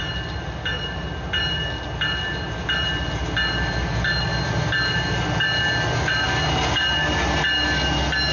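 Bell on the lead GE diesel locomotive of a CSX freight train ringing about twice a second as the train approaches and passes. Under it, the low rumble of the locomotives' engines and wheels grows louder.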